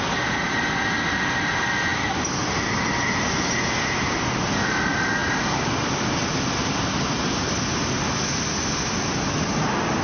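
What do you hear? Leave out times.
3-Hi roughing mill and roller table of a hot steel rolling mill running under load as a hot billet is rolled, a steady heavy industrial din.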